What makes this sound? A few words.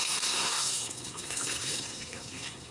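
simmering pot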